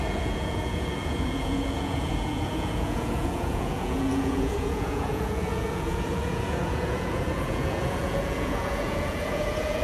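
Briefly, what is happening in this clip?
SMRT C151A electric metro train pulling away from the platform, with a low rumble and a whine from its traction motor drive.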